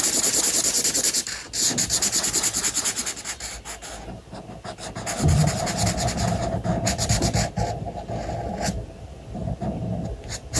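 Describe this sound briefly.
Felt-tip marker scratching across paper in rapid back-and-forth colouring strokes.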